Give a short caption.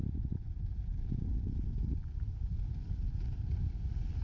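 Wind rushing over a GoPro action camera's microphone at skiing speed, a loud steady low rumble, with skis scraping over the snow.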